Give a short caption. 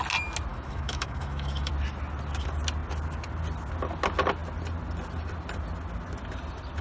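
Scattered sharp clicks and knocks of hand tools and parts being handled in a car's engine bay during disassembly.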